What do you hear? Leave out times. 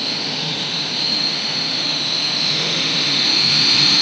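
Helicute H818HW toy quadcopter's motors and propellers whining, growing louder as it flies closer.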